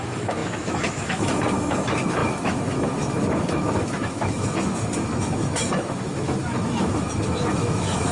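Small narrow-gauge steam train running along the track, a continuous rumble with irregular clicks and rattles from the wheels and carriages.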